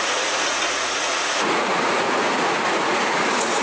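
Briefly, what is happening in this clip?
Okra strips in gram-flour batter deep-frying in hot oil.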